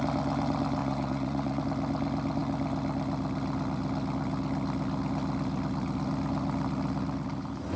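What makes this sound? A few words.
car engine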